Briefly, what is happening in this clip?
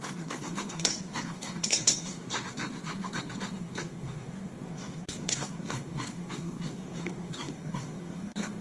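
The back of a kitchen knife scraping scales off small sand smelt on a worktop.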